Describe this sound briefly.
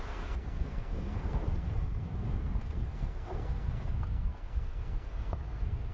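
Water splashing hard against a 2013 Range Rover's wheel as it fords a shallow river.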